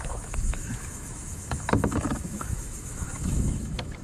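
A steady high-pitched insect chorus from the mangroves, with scattered knocks and clunks of paddle and gear being handled on a plastic kayak, the loudest cluster about two seconds in.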